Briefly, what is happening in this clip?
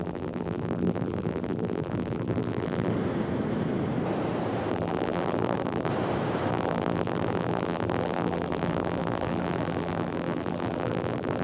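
Ocean surf after a storm: waves breaking in a continuous, steady wash of noise.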